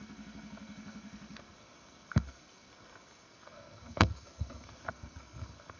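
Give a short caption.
Motorcycle engine idling with an even pulse.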